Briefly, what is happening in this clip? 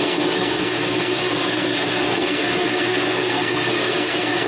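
An electric machine running steadily, a constant hum with an airy rush over it.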